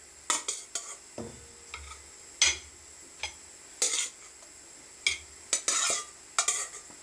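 Flour-coated beef meatballs being laid into a hot frying pan: a utensil clinks and scrapes against the pan and plate in quick irregular knocks, with short sizzles as the meatballs land in the oil.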